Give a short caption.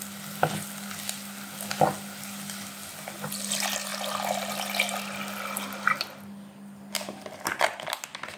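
Sliced onions frying in a saucepan, a steady sizzle with the knocks and scrapes of a wooden spoon stirring them as they caramelise and start to brown.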